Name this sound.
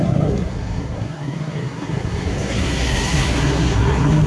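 vehicle engine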